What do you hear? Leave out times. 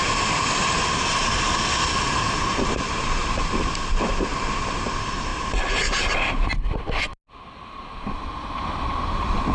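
A boat motor running steadily under wind noise on the microphone.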